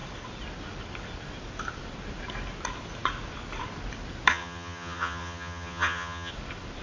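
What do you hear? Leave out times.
Pickleball rally: sharp, irregularly spaced pocks of paddles striking the hollow plastic ball and the ball bouncing on the hard court.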